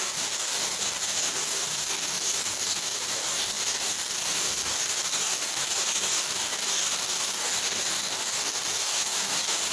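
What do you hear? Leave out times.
Heavy downpour falling steadily.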